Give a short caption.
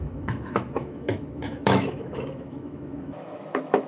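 Irregular metal clinks, taps and scrapes as a microwave oven magnetron's sheet-steel casing is handled and side-cutter pliers pry the cover off its filter box.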